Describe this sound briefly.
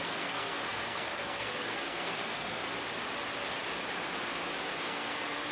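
Heavy rain pouring steadily, a dense even hiss, with a few short louder bumps along the way.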